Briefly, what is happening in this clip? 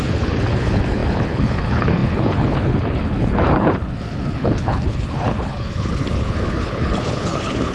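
Ride on an electric mountainboard over a gravel and dirt forest trail: wind buffeting the microphone over a continuous rumble of the wheels, with a faint whine that rises and falls with speed.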